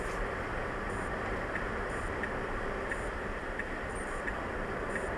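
Steady road and tyre rush heard inside a Tesla's cabin while it cruises at highway speed, about 95 km/h.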